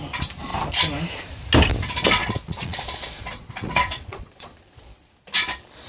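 Irregular metal clicks and clanks from a makeshift car-jack and axle-stand rig being raised a notch, with sharp knocks about a half and one and a half seconds in.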